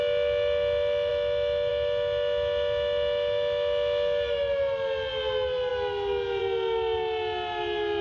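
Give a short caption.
A siren wailing as a chord of several close tones.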